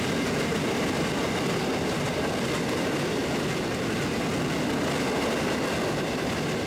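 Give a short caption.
A CN diesel freight train passing close by at speed.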